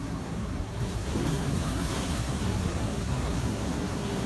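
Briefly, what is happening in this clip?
Ocean surf washing in.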